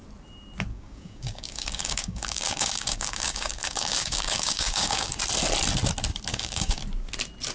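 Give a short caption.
A 2020 Bowman Draft baseball card pack's wrapper crinkling and tearing as it is ripped open by hand.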